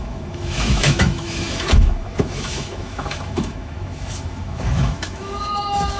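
A chair being moved and turned around: a few separate knocks and bumps, the loudest about two seconds in, and a short squeak near the end.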